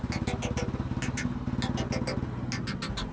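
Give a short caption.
Motorcycle engine running steadily while riding in traffic, with road noise and frequent sharp clicks over it.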